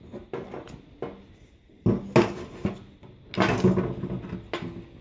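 Aluminum lead-casting mold for jig heads clicking and clanking as it is handled, opened and set down on a wooden table after a pour, a string of separate knocks with the loudest about two and a half and three and a half seconds in.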